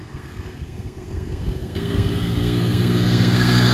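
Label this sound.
dirt bike engine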